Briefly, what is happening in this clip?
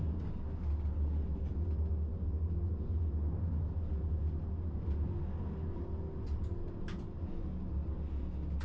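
Siemens Combino tram running on its rails, heard from the driver's cab: a steady low rumble with scattered clicks from the wheels.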